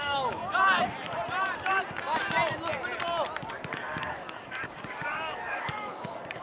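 Several voices of players and spectators shouting and calling out across a soccer field, overlapping and too far off to make out words, loudest about half a second in. A few sharp knocks are scattered among them.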